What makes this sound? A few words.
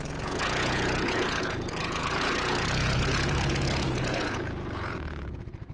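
go-kart engine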